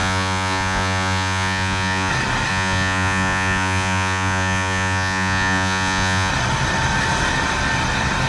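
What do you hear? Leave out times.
Turbine helicopter running on the ground after landing: a steady high whine over a low rumble, without change.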